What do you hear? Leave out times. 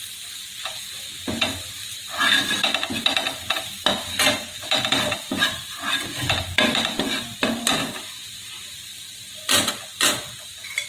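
Onions and red chilli powder sizzling in oil in a nonstick frying pan, with a spoon stirring and scraping across the pan in quick strokes.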